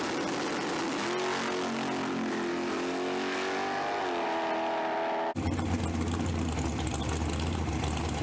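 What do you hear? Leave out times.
Drag-racing cars' engines: a first-generation Chevrolet Camaro launching and pulling away down the strip, its engine note climbing.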